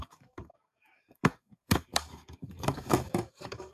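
Irregular clicks, taps and knocks from a laptop being handled and moved, sparse at first and busier in the second half.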